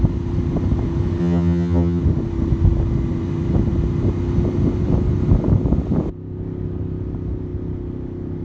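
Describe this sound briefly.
Motorcycle engine running steadily while riding, with wind rushing over the microphone.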